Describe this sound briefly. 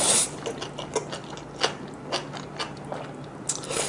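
Close-miked slurping and chewing of gan jjajangmyeon black-bean-sauce noodles.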